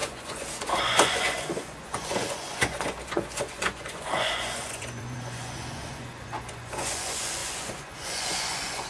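Handling noise from a plastic receiver fitting being hand-tightened into a boat's helm panel: scattered clicks and knocks with short scraping rasps as the back nut is turned on. A low hum comes in briefly in the middle.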